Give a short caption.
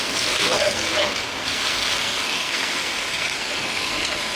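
Lion's mane mushroom pieces sizzling steadily in hot oil in a pan, with a few sharp scrapes and taps of a metal spatula against the pan as they are turned over.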